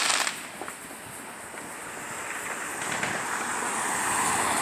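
Consumer fireworks in the neighborhood: a brief crackle at the start, then a few faint scattered pops over a steady rushing background noise that grows louder toward the end.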